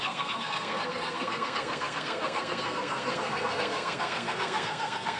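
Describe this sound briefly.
Model freight train running past on the layout track: a rapid, even clicking of wheels over the track with a steady motor whine.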